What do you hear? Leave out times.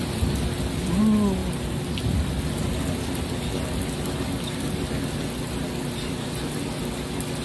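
Steady rain falling during a thunderstorm.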